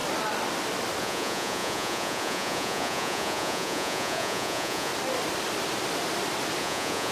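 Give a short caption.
Steady rushing of a waterfall, an even roar of falling water that does not change.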